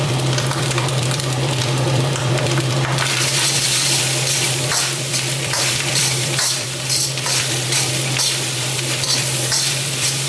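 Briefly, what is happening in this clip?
Fried rice sizzling in a carbon-steel wok while a metal spatula stirs and tosses it, scraping and clinking against the wok.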